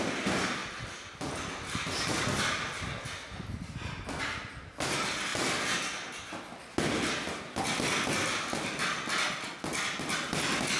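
Gloved punches thudding into a heavy punching bag, several sharp hits among many lighter knocks, over a dense noisy background.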